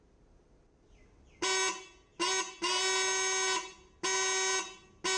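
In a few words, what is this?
horn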